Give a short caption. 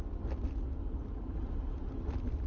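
Road and engine noise inside a moving van's cabin: a steady low rumble.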